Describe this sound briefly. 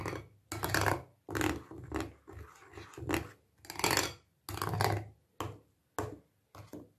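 Metal spoon stirring a thick yogurt and cream mixture in a glass bowl.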